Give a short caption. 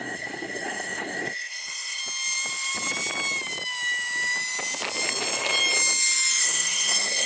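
Small 1S brushed-motor foam flying wing's motor and propeller whining in flight, the pitch wavering up and down with throttle.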